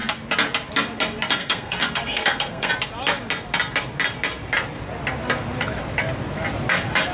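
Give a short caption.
Taka tak.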